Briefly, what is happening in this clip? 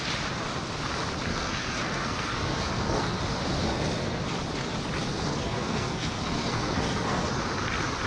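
Heavy wind buffeting an action camera's microphone, mixed with the rush of water and spray from a kiteboard skimming the sea.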